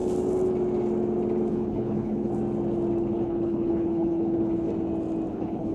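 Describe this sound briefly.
Heuliez GX 137L city bus under way, heard from inside.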